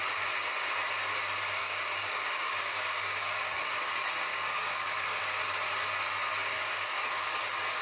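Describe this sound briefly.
Electric bench grinder running steadily with a constant hum and whir while a small nagasui (Klawing) stone cabochon is polished against its spinning wheel.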